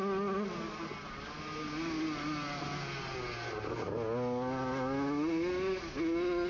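Jawa 50 motocross bikes' small single-cylinder two-stroke engines revving hard. The pitch drops about a second in, climbs steadily from about four seconds, drops again near six seconds and rises once more near the end, as the throttle is rolled off and opened again and the gears change.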